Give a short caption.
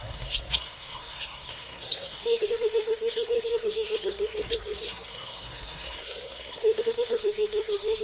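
Burchell's coucal calling.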